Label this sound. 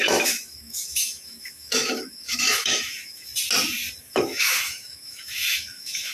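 spoon and pot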